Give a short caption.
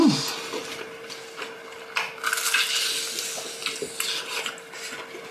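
Cutlery and dishes clinking and scraping while eating, in scattered short knocks and scrapes.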